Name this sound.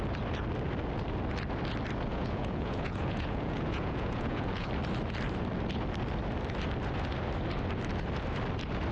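wind noise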